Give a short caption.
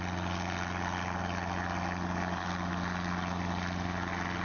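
Robinson R22 helicopter in a low hover: its four-cylinder piston engine and two-blade rotors running at a steady pitch and level.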